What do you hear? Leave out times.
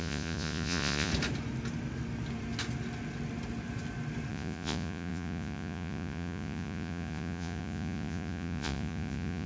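Tractor engine running steadily while it drives a Meyer forage wagon unloading chopped triticale silage out the back.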